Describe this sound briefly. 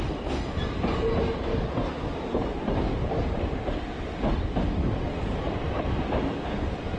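Choshi Electric Railway train running on the line, its wheels clacking over the rail joints, heard through open carriage windows.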